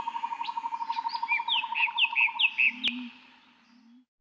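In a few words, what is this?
bird chirps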